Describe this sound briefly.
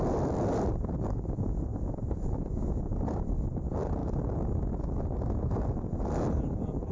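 Strong storm wind buffeting the microphone over breaking surf on a sandy beach.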